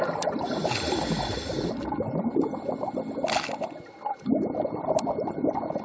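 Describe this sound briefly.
Scuba diver breathing through a regulator underwater.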